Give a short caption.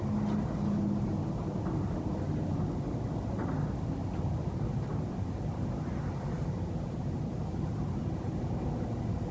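Steady low background rumble, room tone, with a few faint brief scuffs scattered through it.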